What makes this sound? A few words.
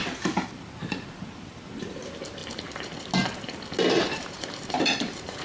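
pot and lid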